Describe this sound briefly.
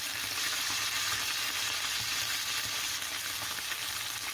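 Chopped liver frying in hot oil in a non-stick pan: a steady, loud sizzle. Now and then a fork clicks against the pan as the pieces are moved around.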